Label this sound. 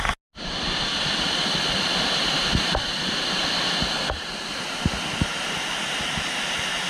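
waterfall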